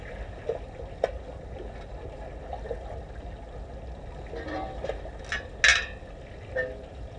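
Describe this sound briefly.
Pool water heard through an underwater camera: a steady, muffled low rumble with scattered short clicks and knocks.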